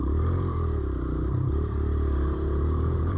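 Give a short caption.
Dirt bike engine running hard on a trail ride, its pitch climbing and dropping over and over as the rider works the throttle and gears.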